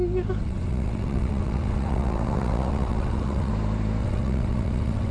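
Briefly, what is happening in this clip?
Sport motorcycle engine running steadily at low revs while the bike rolls slowly.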